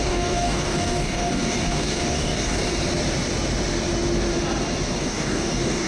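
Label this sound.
electric locomotive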